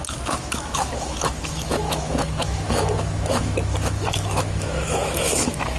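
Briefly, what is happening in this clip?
Close-miked chewing and biting of crisp food, beef-tripe salad and raw vegetables: a continuous run of sharp, wet crunches all through.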